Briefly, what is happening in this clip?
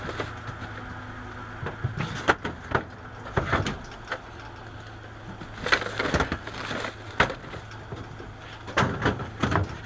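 Plastic traffic cones being lifted, dropped and stacked on the metal deck of a traffic-management truck, a run of irregular knocks and clatters, over the steady low hum of the truck's engine running.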